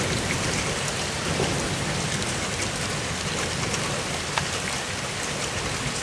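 Heavy rain from a squall-line thunderstorm, a steady hiss with scattered sharp ticks of drops striking close by.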